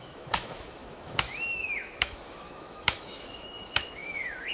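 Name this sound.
tragopan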